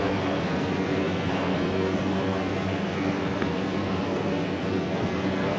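Steady low drone of airship engines in flight, with a constant hiss over it.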